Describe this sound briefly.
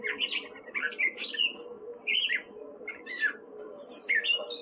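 Gray catbird singing.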